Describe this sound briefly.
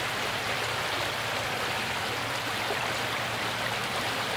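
Shallow stream flowing over a rocky riffle, a steady, unbroken rush of running water.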